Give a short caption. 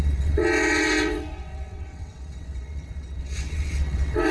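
Diesel locomotive air horn sounding three blasts, several notes at once.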